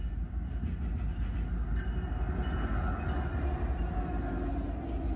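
Norfolk Southern diesel locomotives passing close by at the head of a freight train: a loud, deep engine rumble that builds as the lead units go past.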